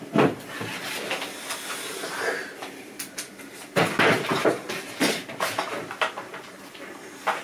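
Scattered knocks, clicks and rustling of someone handling things in a small room, the loudest knock about three and a half seconds in.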